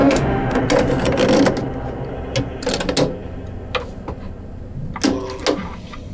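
A cassette deck being loaded by hand: a string of sharp plastic clicks and clacks as the cassette goes into the holder and the door is pushed shut, then two firm clicks near the end as a piano-key transport button is pressed.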